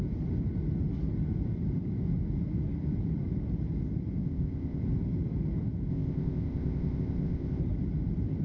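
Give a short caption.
Steady cabin noise of a passenger jet airliner descending on approach: a constant low rush of engines and airflow past the fuselage, with a faint steady whine on top.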